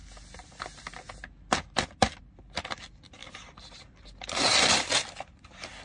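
Plastic snack bag of KitKat mini bars handled and crinkled, with a few sharp crackles around two seconds in, then torn open in one loud rip lasting under a second near the end.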